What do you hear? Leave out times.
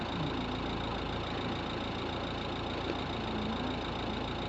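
Steady hum of an idling engine, even throughout with no sudden sounds.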